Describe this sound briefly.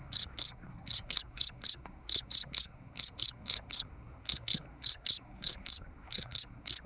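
European field crickets chirping.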